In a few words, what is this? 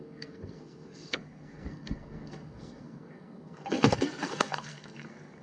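water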